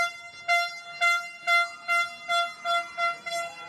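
An air horn blown in a rapid run of about nine short blasts, a little over two a second, each one the same steady high note; blasts like these are a fan's celebration.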